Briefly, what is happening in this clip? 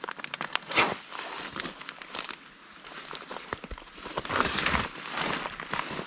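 Rustling and crinkling of a nylon inflatable sleeping pad and a plastic rain poncho as the pad is handled during inflation.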